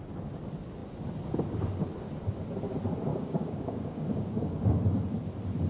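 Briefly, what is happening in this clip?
A low, crackling rumble like thunder that grows steadily louder.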